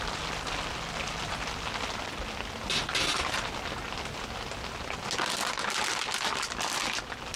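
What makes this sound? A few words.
rain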